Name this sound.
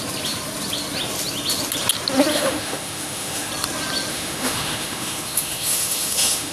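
insects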